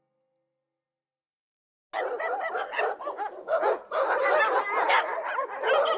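Silence for about two seconds, then dogs barking loudly with many overlapping barks, starting abruptly.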